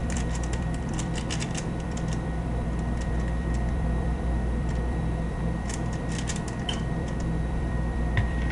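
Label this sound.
utensil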